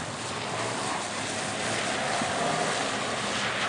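BMW M3 sliding across a wet, sprinkler-soaked skid pan: a steady hiss of tyres and spray on standing water, swelling slightly, with the engine faintly underneath.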